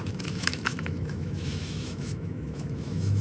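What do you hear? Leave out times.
A sheet of paper being folded and creased by hand.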